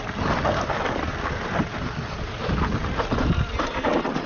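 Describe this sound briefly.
Mountain bike descending a downhill dirt trail at speed: steady wind rush on the microphone with tyres rolling over rough ground, and the bike rattling and knocking irregularly over bumps.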